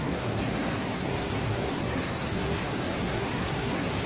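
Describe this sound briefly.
Steady, unbroken rush of a fast-flowing river.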